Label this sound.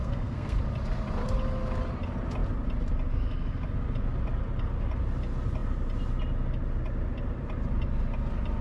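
truck engine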